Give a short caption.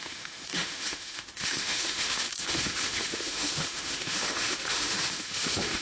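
Plastic bubble wrap crinkling and rustling as it is pulled off a box by hand.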